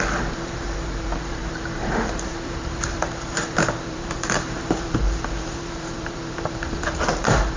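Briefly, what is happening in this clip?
Hands handling a shrink-wrapped cardboard retail box on a desk while a small knife is worked at it to open the packaging: scattered light clicks, taps and rustles.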